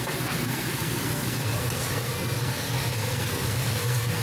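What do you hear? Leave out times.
Pork pieces sizzling as they fry in a nonstick pan, under a steady low hum.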